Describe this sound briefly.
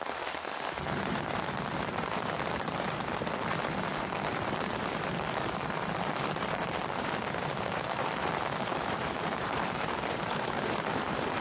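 Steady rain falling on a tarp shelter.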